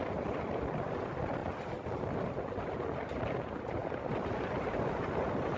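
Wind buffeting the microphone, mixed with road noise from the moving vehicle it is filmed from: a loud, steady, even rush with no clear engine note.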